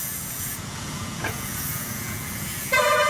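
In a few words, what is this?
vehicle horn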